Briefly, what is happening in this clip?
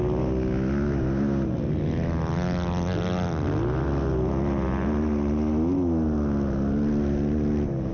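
Honda CRF230 dirt bike's air-cooled single-cylinder four-stroke engine heard from on board, revving up and dropping back again and again with throttle and gear changes under race load.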